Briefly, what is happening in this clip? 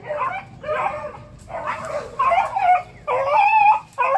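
Young hound dogs barking and yelping over and over in quick runs, with short pauses between bouts: the baying of a puppy on the chase after a rabbit.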